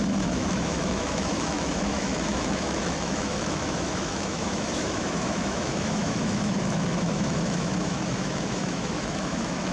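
Airbus A321-200 jet engines running at high power as the airliner speeds along a wet runway, kicking up spray: a loud, steady rush of noise that swells and eases slightly.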